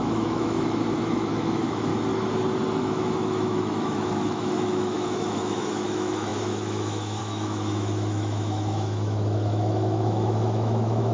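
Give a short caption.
Hino 500 dump trucks' diesel engines running as they pass, with mixed road traffic.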